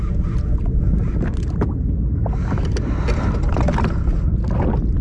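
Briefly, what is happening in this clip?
Steady low rumble of wind and water around a fishing Sea-Doo, with scattered short clicks and knocks through it.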